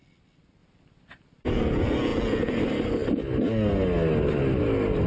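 About one and a half seconds in, a dirt bike engine starts loud and revs, its pitch climbing and dipping with the throttle, under heavy wind noise on a camera riding on the bike. It cuts off suddenly near the end.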